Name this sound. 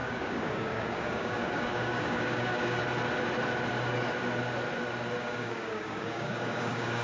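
vehicle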